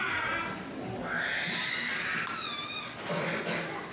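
A young child's high-pitched squealing vocalizations: a few short, wavering calls, with a single sharp click about two and a half seconds in.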